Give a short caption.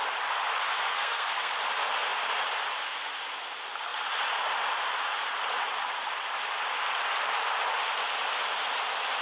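Sea waves washing up onto a sandy beach in rough weather.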